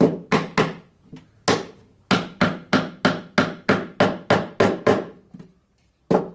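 Hammer tapping a mitred wooden picture frame held upright on the workbench, driving its corners tight. Sharp wooden knocks: a few at first, then a steady run of about three a second, and two single taps near the end.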